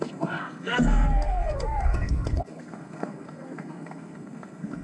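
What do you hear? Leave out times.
Doubles tennis rally.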